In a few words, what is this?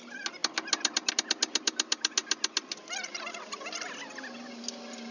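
hand tool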